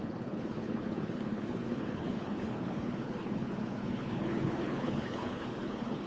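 Steady city street noise: a low rumble of vehicle traffic, with one short knock about four and a half seconds in.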